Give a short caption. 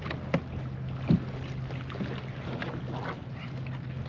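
Scattered small clicks and knocks from a sheepshead being handled in a landing net aboard a kayak.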